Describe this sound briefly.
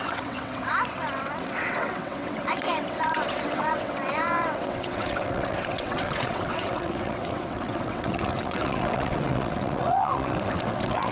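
Motorboat engine droning steadily in the distance as it tows a tube.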